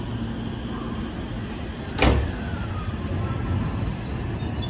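JR West 207 series electric commuter train standing at the platform with a steady low hum, then a single loud thud about two seconds in as its sliding doors shut.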